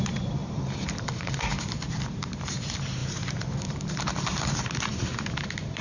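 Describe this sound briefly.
A plastic Rubik's Cube being twisted by hand, its layers turning in quick succession with a string of soft clicks and clacks.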